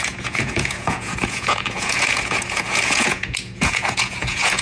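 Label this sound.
cardboard packaging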